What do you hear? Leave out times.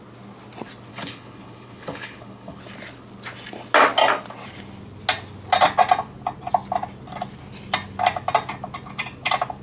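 Metal clinks and short runs of quick clicks from a hand wrench tightening the set bolts on a garage door torsion spring's winding cone, locking the freshly wound spring in place.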